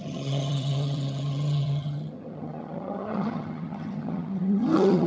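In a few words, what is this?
car engine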